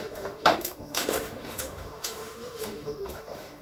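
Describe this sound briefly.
Eating at a table: a plastic spoon clicking and scraping in a plastic bowl and sipping from the spoon, heard as scattered short clicks.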